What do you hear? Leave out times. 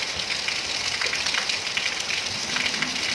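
Steady rain falling on a wet flat concrete rooftop: an even hiss of fine drop patter.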